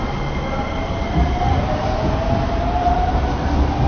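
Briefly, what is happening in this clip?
Electric commuter trains pulling out of a station: a Hokuso Railway 9200-series train and a Keikyu 1500-series train.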